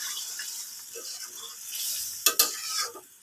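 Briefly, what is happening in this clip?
A spatula stirring papaya curry in a metal karahi on a gas flame.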